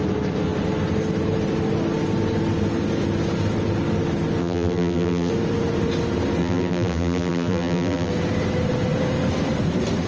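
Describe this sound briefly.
PAZ 32054 bus heard from inside while under way: its ZMZ-5234 V8 petrol engine and drivetrain running over steady road rumble.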